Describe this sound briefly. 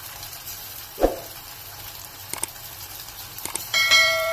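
Rice-and-gram-flour pakoda batter deep-frying in hot oil in a steel pan: a steady sizzle.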